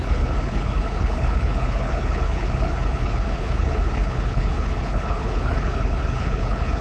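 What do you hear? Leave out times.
Fire trucks' diesel engines idling, a steady rumble.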